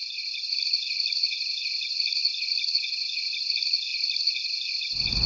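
Crickets chirping faintly, a steady high pulsing trill. A low background hiss comes in near the end.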